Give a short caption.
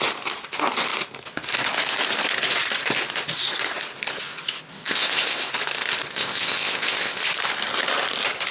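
A glossy pink wrapping sheet and plastic snack packets crinkling and crackling as they are handled, folded and crumpled around a bundle of snacks. The rustling runs on with a few brief pauses.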